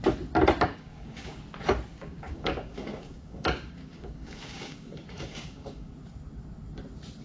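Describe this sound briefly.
A run of irregular knocks and clunks as U-joint bearing caps are pressed into a Jeep front driveshaft yoke in a bench vise.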